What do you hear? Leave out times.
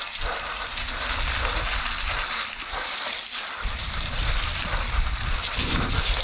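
Mountain bike riding down a wet, slick trail.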